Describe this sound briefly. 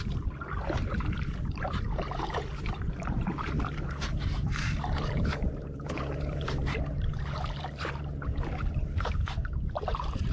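Kayak paddling: the paddle blades dip and splash, and water trickles off them in an uneven run of strokes over a steady low hum.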